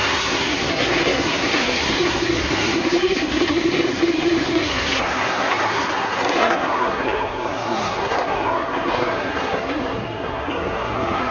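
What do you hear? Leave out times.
Electric passenger train passing close by: a loud, steady rush and rumble of wheels on track.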